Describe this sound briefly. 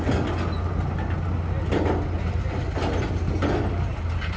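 Heavy diesel construction machinery working.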